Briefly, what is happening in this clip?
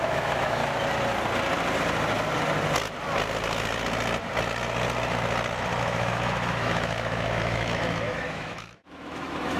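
Old tractor's diesel engine running steadily under load as it drives through mud.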